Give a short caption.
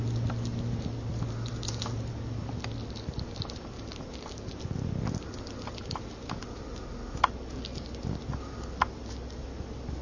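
Baby fox squirrels' claws scratching and clicking as they clamber over cloth and the camera: a scatter of small ticks and scrapes.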